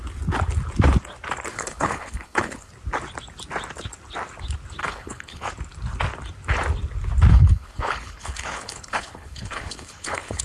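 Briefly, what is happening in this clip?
Footsteps of a person walking at a steady pace on a sandy dirt trail, with a few low rumbles between them.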